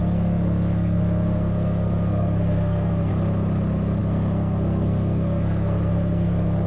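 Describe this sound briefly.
Kubota RTV utility vehicle's engine running steadily while driving, heard from inside its cab.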